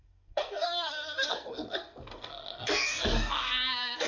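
A man sobbing and wailing in wavering, broken cries, mixed with laughter.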